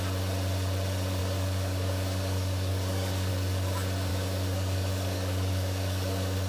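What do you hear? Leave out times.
Tugboat engine-room machinery running steadily: a constant low drone with a few fixed tones above it, unchanging throughout.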